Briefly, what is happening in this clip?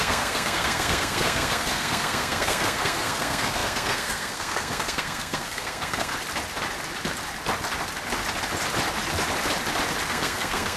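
Heavy hail pelting a swimming pool, a patio and a yard: a loud, dense clatter of countless hailstones striking.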